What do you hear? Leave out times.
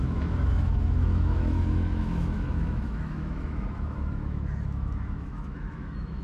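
Road traffic passing close by, mostly car engine and tyre noise.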